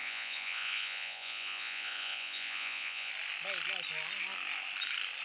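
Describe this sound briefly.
Chorus of calling narrow-mouthed frogs (อึ่ง) at night.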